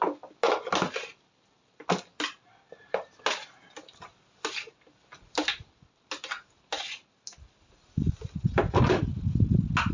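Metal spoon scraping raw pork pieces off a metal tray into a plastic tub: a string of separate clicks and knocks. Near the end comes a louder stretch of low rumbling and knocking, about two seconds long, as the pork is worked in the plastic tub.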